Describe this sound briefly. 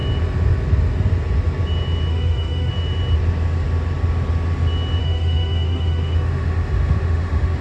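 Heavy construction machinery, a crane and boom lifts, running with a steady low engine rumble.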